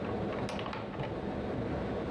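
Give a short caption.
Chainsaw combination socket tool (scrench) tightening the bar nut on a Husqvarna 445e's side cover.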